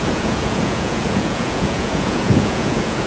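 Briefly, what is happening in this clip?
Loud, steady rush of a muddy flood torrent, heavy with a deep, low rumble of churning water.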